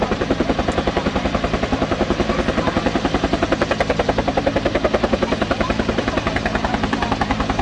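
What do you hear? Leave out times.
Firefighting helicopter running close by, its rotor blades beating out a loud, rapid, steady chop.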